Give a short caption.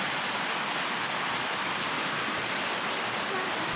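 Small creek waterfall pouring into a pool: a steady rush of falling water.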